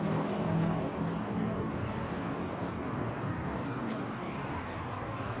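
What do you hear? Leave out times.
Steady street traffic noise from cars on a busy multi-lane road, with the indistinct chatter of people nearby.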